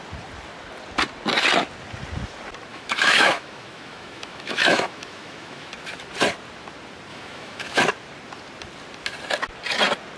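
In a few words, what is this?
shovel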